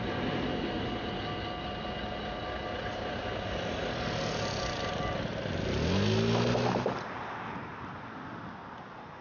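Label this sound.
railroad crossing bell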